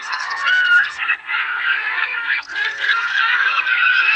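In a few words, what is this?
bird flock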